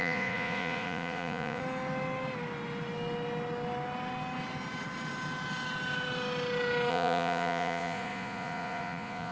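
Motor and propeller of a small radio-controlled foam-board plane in flight: a steady buzzing whine that shifts in pitch as it flies, dying away at the start and swelling again as it comes closer about seven seconds in.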